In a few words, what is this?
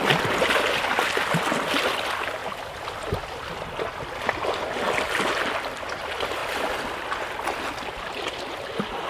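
sea waves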